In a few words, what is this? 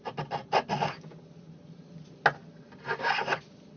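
woodworking tools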